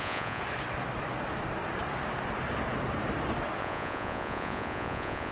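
Jet engines of a Boeing 757-200 running with a steady, even rushing noise over a low rumble.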